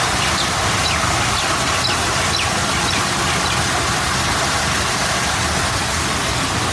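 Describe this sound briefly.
Pool waterfall running: a steady rush of falling and splashing water.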